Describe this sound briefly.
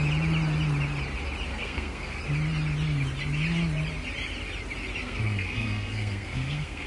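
A flock of broiler chicks peeping constantly, a dense high chorus of cheeps.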